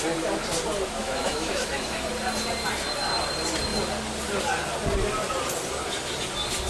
Cl., Medellín, Belén, Medellín, Antioquia, Colombia - MetroPlus, recorrido estacion Universidad De Medellin - Los Alpes.
Es un paisaje muy contaminado auditivamente, donde hace alarde el constante bullicio humano y la maquinaria destinada para el transporte. Lo cual opaca casi totalmente la presencia de lo natural y se yuxtapone el constante contaminante transitar humano.
Valle de Aburrá, Antioquia, Colombia, September 2022